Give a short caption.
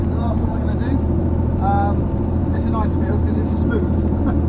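John Deere tractor engine running steadily, heard from inside the cab.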